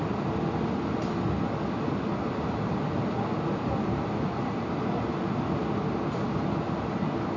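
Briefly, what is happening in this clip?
Cabin noise inside a modern electric streetcar running on street track.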